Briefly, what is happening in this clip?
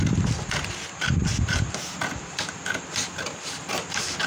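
Scissors snipping through a cardboard pattern sheet in a run of short crisp cuts, with a few dull thuds as the sheet is handled.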